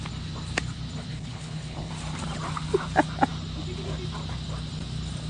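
Alaskan malamute and pit bull play-fighting, with a quick run of short barks about halfway through over a steady low hum.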